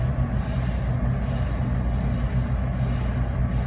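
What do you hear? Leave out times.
Steady low rumble and hum with a faint hiss over it, unchanging and with no distinct events.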